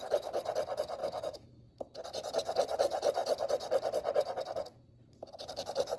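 A coin scraping the coating off a scratch-off lottery ticket in rapid back-and-forth strokes. It comes in three runs, broken by two short pauses, about two seconds and five seconds in.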